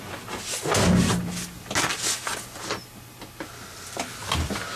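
Scattered knocks and rustles of things being handled, the loudest about a second in, another around two seconds in, then a few faint ticks.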